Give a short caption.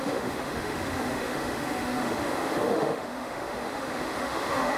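Resistor-controlled Nishitetsu 5000 series electric train running at speed, heard from inside the car: a steady whine from the traction motors and gears over the rumble of the wheels on the rails.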